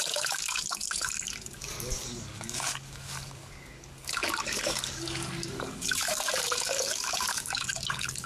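Water splashing and dripping back into a bucket as handfuls of washed, chopped spinach leaves are lifted out, in bursts: one at the start, a short one about halfway and another about two-thirds of the way through.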